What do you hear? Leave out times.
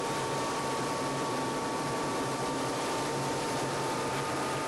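Single-engine propeller aerobatic plane's engine and propeller running loudly and steadily, heard from inside the cockpit.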